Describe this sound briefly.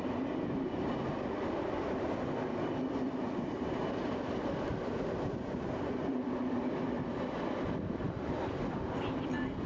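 VR Sm3 Pendolino electric train (unit 7010) passing close by at very low speed: a steady running noise of its wheels on the rails.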